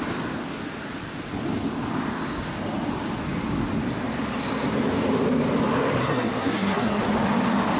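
A low, steady engine drone, growing louder about five seconds in.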